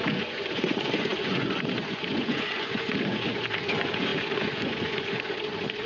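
Bicycle tyres rolling over a loose gravel road: a steady, dense crunching and crackling of small stones.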